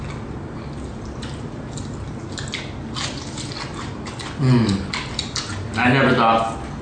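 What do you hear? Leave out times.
People eating a seafood boil with their fingers: chewing and many small, sharp clicks of food and tableware, over a steady low room hum.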